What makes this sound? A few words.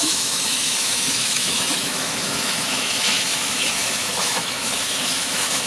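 garden hose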